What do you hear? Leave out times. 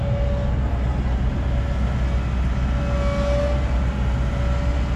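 Tracked excavator running with a steady low engine drone, a wavering higher whine over it as the tiltrotator grapple swings and turns.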